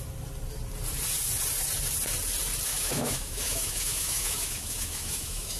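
Grated coconut heating in a pan, giving a faint hiss and crackle that swells about a second in, with one brief dull thud partway through.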